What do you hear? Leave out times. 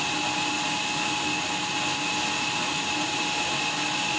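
Horizontal band sawmill running and sawing lengthwise through a large log as the carriage feeds it into the blade: a steady, loud mechanical whine over dense noise.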